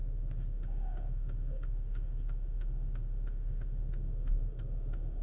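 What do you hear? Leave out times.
Car engine idling with a steady low rumble while the indicator ticks at an even pace.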